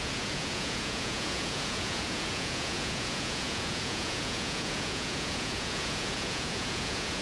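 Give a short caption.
Steady, loud rush of airflow over a camera on a light aircraft's wing in flight, an even hiss that does not change.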